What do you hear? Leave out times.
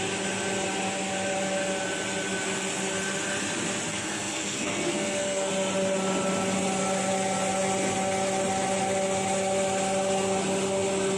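Steady machinery noise from a biodegradable plastic granule making (pelletizing) line: a broad hiss with a hum of several steady tones.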